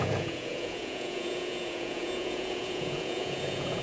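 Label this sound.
hand mixer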